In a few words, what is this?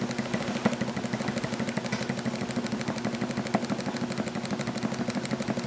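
control panel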